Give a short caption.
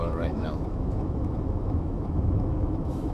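Steady low road and engine noise heard inside the cabin of a 2020 Toyota RAV4 with a 2.5-litre petrol engine, cruising at an even pace on the expressway.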